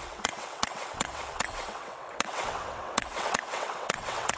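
Compensated CZ Checkmate race pistol fired in rapid succession, about a dozen shots at two to three a second. The steel plates of a plate tree ring as they are hit.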